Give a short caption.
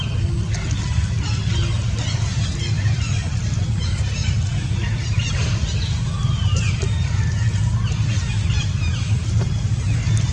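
Macaques swimming in a pond.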